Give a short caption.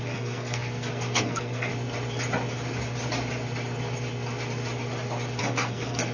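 Close-up eating sounds of a person eating by hand: chewing and lip smacking.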